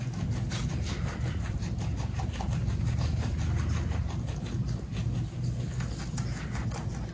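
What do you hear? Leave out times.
Two rabbits chewing dandelion greens and stems.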